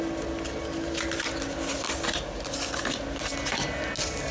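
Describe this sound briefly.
Tarot cards being shuffled by hand.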